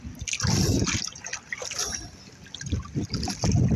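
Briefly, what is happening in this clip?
Water trickling and sloshing around a small boat while a wet nylon gill net is handled.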